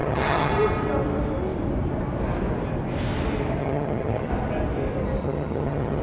Ascolto il tuo cuore, città. I listen to your heart, city. Several chapters **SCROLL DOWN FOR ALL RECORDINGS** - "Terrace mid January afternoon, in seclusion in the time of COVID19": Soundscape
"Terrace mid-January afternoon, in seclusion in the time of COVID19": Soundscape
Chapter CLXXXV of Ascolto il tuo cuore, città. I listen to your heart, city
Friday, January 14th, 2022. Fixed position on an internal terrace at San Salvario district Turin, About second recording of 2022 and first recording being myself in seclusion as COVID 19 positive
Start at 1:16 p.m. end at 1:46 p.m. duration of recording 29'37''.
Portable transistor radio tuned on RAI-RadioTre acts as a time and place marker.
14 January 2022, 13:46